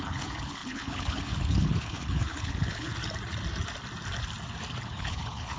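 Irrigation water welling up from a valve riser into a flooded pasture, bubbling and splashing steadily around a hand working the valve cap. Gusts of wind rumble on the microphone, strongest about one and a half seconds in.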